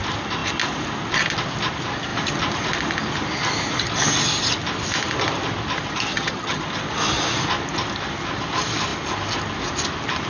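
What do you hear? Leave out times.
A person eating by hand: scattered soft clicks and smacks of chewing and of fingers working rice on a plate, over a steady low hiss.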